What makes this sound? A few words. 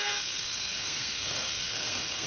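drill, spray paint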